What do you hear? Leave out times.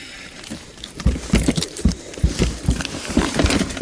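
Close rustling and crackling of clothing and hands handling against the camera microphone.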